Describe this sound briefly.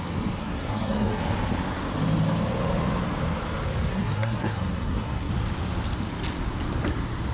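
Bicycle ride on a road: wind rumbling on the microphone and tyre noise, with frequent clicks and rattles.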